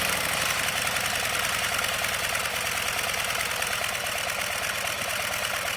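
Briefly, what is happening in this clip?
Harley-Davidson Breakout 117's 1,923 cc Milwaukee-Eight 117 V-twin, heard through its twin mufflers, starting up and settling into a steady idle.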